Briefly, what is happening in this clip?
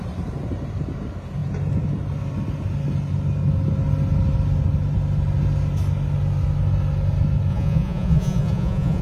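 Diesel engine of a ten-wheel dump truck running as it drives slowly over rough dirt, a steady low drone throughout.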